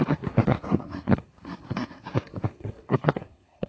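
Dry soil and small roots crackling, crumbling and scraping as a stump's roots are pulled and worked loose by gloved hands, in quick irregular clicks that thin out, with one sharp snap near the end.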